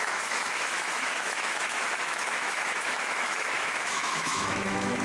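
Audience applauding after a spoken reading. About four seconds in, the brass band comes in under the applause with held low chords.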